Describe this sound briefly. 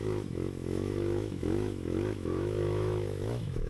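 Enduro dirt bike engine running under way, revving up and down again and again as it is ridden, heard muffled.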